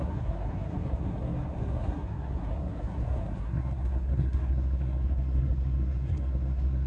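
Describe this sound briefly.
2002 Ford Excursion's 6.8-litre V10 running under load while climbing at highway speed, heard from the cab with the window down. It is misfiring on one cylinder from a failed ignition coil, which is worst under load.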